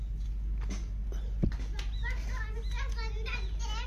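High-pitched voices, speech-like, in the background from about halfway through, over a steady low hum. A single sharp knock comes shortly before the voices start.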